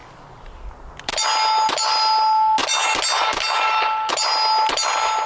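Rapid semi-automatic fire from a Glock pistol, about seven shots in four seconds, starting about a second in. A metallic ringing from a struck steel target carries on between the shots and cuts off near the end.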